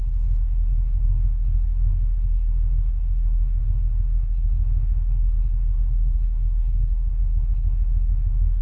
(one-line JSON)
{"title": "Poznan, at the office - fan", "date": "2012-07-27 19:53:00", "description": "a fan in my office makes a beautiful, rich, standing wave. recorder was placed on the side of the fan.", "latitude": "52.41", "longitude": "16.91", "altitude": "76", "timezone": "Europe/Warsaw"}